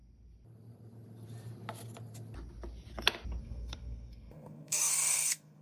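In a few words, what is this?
cordless drill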